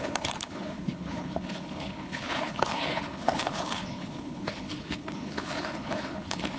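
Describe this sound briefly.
Dusty charcoal slabs crumbled and crushed by hand: irregular gritty crunches and crackles, with crumbs and powder falling into a plastic tub.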